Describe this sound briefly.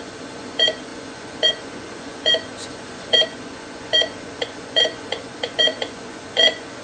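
Philips M3 patient monitor's SpO2 pulse tone.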